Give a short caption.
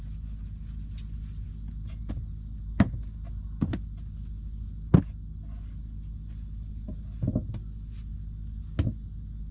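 Hand-kneaded bread dough slapped and pressed in a dish on a wooden table.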